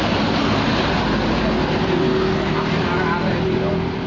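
Motor vehicles passing close on the road: a loud, steady rush of tyre and engine noise, with an engine note coming through more clearly in the second half.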